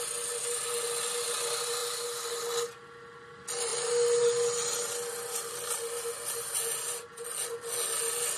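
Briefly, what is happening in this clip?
Laguna Revo wood lathe spinning a dry tea tree branch while a gouge rough-turns it round: a steady motor hum under the rasping hiss of the cut.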